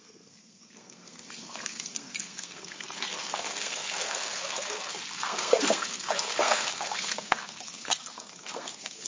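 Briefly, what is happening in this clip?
Water trickling, dripping and sloshing from a wet cast net as it is hauled and handled in shallow water and on mud.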